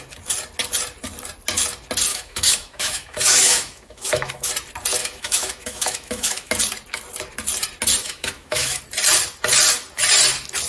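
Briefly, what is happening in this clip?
Metal palette knife scraping and smearing thick, wet watercolor paste across a glass slab in repeated strokes, with a few louder, sharper scrapes. This is the paint being mixed and worked smooth.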